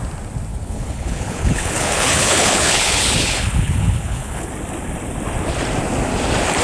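Small sea waves breaking and washing up the shore, swelling into a hiss twice a few seconds apart, with wind rumbling on the microphone underneath.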